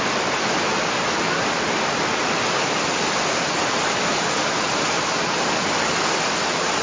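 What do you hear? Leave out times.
Heavy rain pouring steadily onto leafy ground plants and soil: a dense, even hiss of countless drops.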